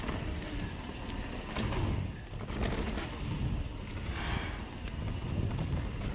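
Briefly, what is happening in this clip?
Wind buffeting the camera microphone on a mountain bike ride, over the rumble of tyres on a dirt trail, with irregular knocks and rattles from the bike running over rough ground.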